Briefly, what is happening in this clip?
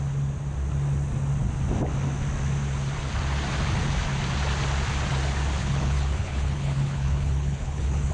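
Outboard motor on a small aluminium boat running at a steady cruising speed, a constant low drone, with water rushing along the hull and wind buffeting the microphone.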